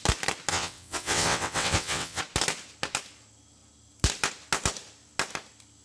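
Firecrackers exploding in a burning fire: irregular sharp bangs, with a fast string of them about half a second in, then scattered single bangs and a short lull a little past halfway.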